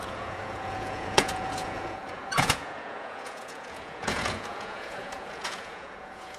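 Snack vending machine dispensing: the machine hums, there is a click, then a sharp thump a little after halfway through the first half as the packet drops into the tray. The pickup flap is then pushed open with a rattle as the packet is pulled out, and a click follows near the end.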